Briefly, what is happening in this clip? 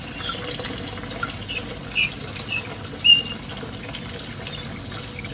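Small birds chirping again and again, with a couple of short rapid trills, over the steady trickle of a thin stream of water pouring into a shallow pool.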